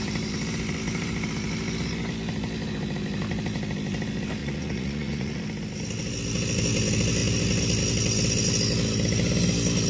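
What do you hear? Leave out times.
Two-stroke chainsaw engine idling steadily.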